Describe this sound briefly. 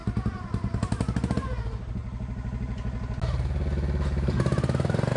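Cub Cadet 122 garden tractor's engine, built up as an off-road mud mower, running under load as it is driven over a rough trail, its pitch rising and falling as it revs up and eases off.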